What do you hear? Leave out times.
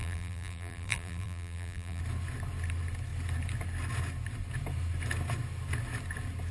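Passenger ferry underway: a steady low rumble of its engines and wind on the open deck.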